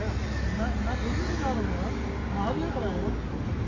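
Steady low rumble of passing road traffic, with men's voices talking at several points.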